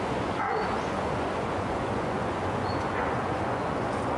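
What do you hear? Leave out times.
A dog barking.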